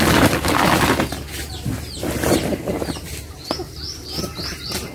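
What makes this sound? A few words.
pouring cement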